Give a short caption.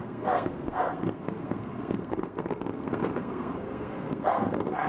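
Distant fireworks display.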